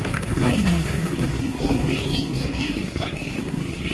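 Birds chirping in short calls over a steady low rumble, with faint water sounds around a wooden boat.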